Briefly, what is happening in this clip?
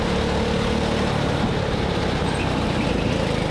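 Go-kart engine running continuously, its pitch wavering gently up and down, over a broad rushing rumble.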